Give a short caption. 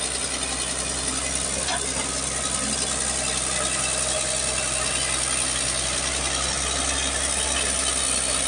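Caterpillar crawler bulldozer's diesel engine running steadily as the machine works through wet clay.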